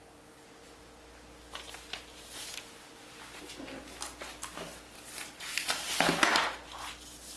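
Small objects and paper handled on a tabletop: scattered clicks, taps and rustles, with a louder spell of rustling and scraping about six seconds in that lasts under a second.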